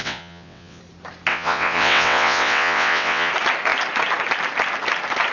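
Audience bursting into applause about one and a half seconds in, many hands clapping densely and steadily. A single sharp click comes shortly before.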